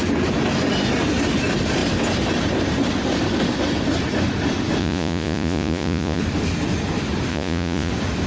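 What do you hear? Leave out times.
A long CSX freight train's cars rolling past: tank cars and covered hoppers on steel wheels make a steady rumble with rapid clickety-clack over the track.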